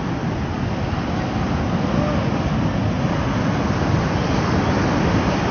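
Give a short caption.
Waves and surf washing on a beach, a steady rushing noise.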